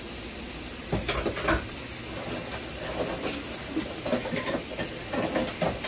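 Salmon croquettes sizzling steadily in hot oil in a frying pan. A few sharp knocks and clatters sound over it, the loudest about one and a half seconds in and a cluster between four and six seconds.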